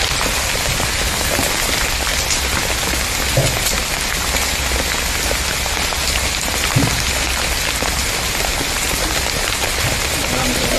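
Steady rain: an even hiss with scattered drops ticking.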